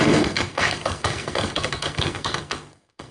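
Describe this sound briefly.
Computer keyboard being typed on: quick runs of keystrokes with short pauses between them.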